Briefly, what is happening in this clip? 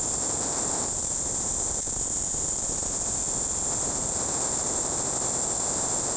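Handheld angle grinder running steadily with a high-pitched whine, its disc grinding a small piece of wood into shape.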